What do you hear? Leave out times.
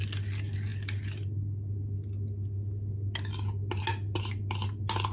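Metal spoon scraping a wet egg mixture out of a ceramic bowl into a stainless steel pot of flour.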